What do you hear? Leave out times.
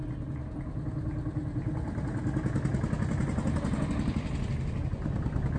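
A procession of vintage tractors, cars and a motorcycle driving slowly past, engines running at low speed. The sound swells and fades as each vehicle goes by.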